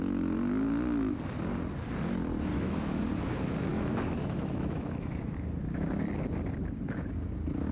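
Motocross dirt bike engine running hard under the rider, its pitch swinging up and down as the throttle is worked. About a second in it drops a little in level and runs on rougher and noisier.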